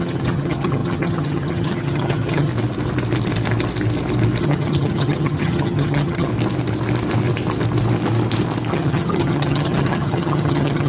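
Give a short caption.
Mango pieces simmering in thick jaggery syrup in a pan, the syrup bubbling and crackling with many fine pops, over a steady low hum.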